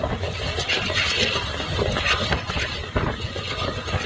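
Passenger train coach running along the track, heard from an open window: a steady low rumble with constant rattling and knocking from the carriage and wheels.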